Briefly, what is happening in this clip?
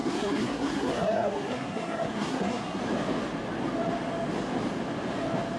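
Freight train hauled by a Class 66 diesel locomotive passing through.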